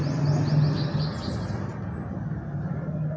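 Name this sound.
birds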